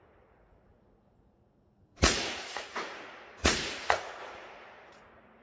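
Two rifle shots about a second and a half apart, each followed by a fainter second crack about half a second later, with a long echo trailing off after each.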